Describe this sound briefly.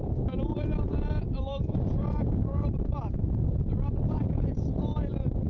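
Strong gale-force wind buffeting the microphone: a loud, continuous low rumble that never lets up, with a man's voice partly heard over it.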